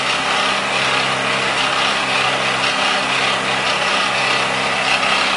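Small electric fan running steadily: an even whirr of moving air over a low hum from its motor.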